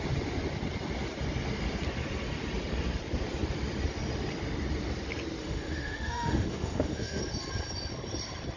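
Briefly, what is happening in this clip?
Northern diesel multiple unit running along the platform: a steady rumble of engine and wheels on the rails.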